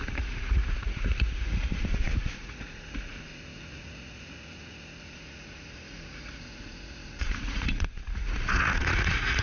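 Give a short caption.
A motor running steadily.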